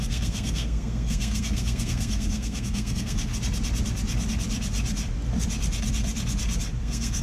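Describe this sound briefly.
Sandpaper rubbed rapidly back and forth over the rusty steel shaft of an air-conditioner fan motor, scouring off the rust that was jamming the bearing.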